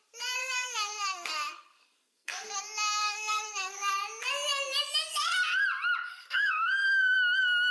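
A young girl's high voice singing and chanting in short phrases, climbing near the end into a long, held, high-pitched squeal.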